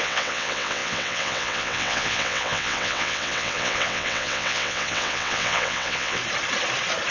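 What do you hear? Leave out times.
Steady rushing of running water, an even hiss with no change in level. No bell strikes are heard.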